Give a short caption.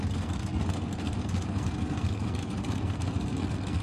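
Drag race car's engine running loudly and steadily while staged at the starting line.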